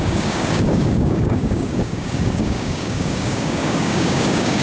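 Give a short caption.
Ocean surf breaking and churning, with wind buffeting the microphone.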